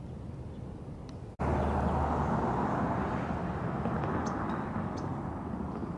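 Outdoor ambience: a steady rush of noise that jumps louder at an abrupt cut about one and a half seconds in, then eases slowly. A few faint, short high chirps sound in the second half.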